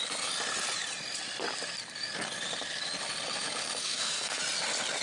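Latrax Rally RC car drifting on asphalt: its small electric motor whines, rising and falling in pitch with the throttle, over a hiss from its electrical-tape-wrapped tyres sliding on the pavement, with a few light clicks.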